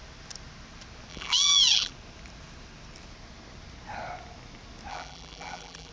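A young kitten gives one loud, high meow, about half a second long, that rises and then falls in pitch. Three much softer short sounds follow a couple of seconds later.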